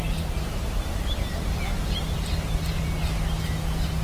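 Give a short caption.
Birds chirping.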